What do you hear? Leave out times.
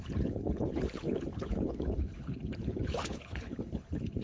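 Water sloshing and splashing around a plastic basin of live fish as it is held in river water and tipped over to let the fish out, with a run of irregular splashes.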